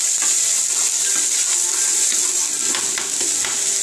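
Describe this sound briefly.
Carrot sticks and ginger sizzling in a non-stick frying pan with a steady hiss, stirred with a wooden spoon that knocks and scrapes against the pan in frequent short clicks.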